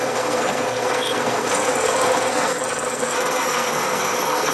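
Milling machine running a half-inch end mill as it cuts into a blank of annealed tool steel, notching its corner to form a quarter-inch radius. Steady machine noise with a high whine that shifts in pitch a little over three seconds in.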